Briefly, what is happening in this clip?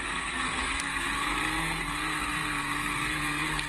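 Dirt late model race car's V8 engine heard from inside the cockpit while running laps at speed, its pitch rising and falling again and again as the throttle is worked through the straights and turns.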